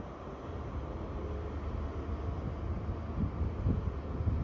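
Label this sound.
diesel train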